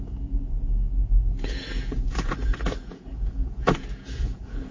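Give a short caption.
Scattered clicks, knocks and short rustles from hands working at the base of a VW T4's handbrake lever, metal and plastic parts knocking together.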